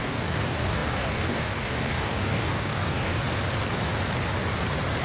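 Muddy floodwater rushing down a swollen stream in spate: a loud, steady rush of water.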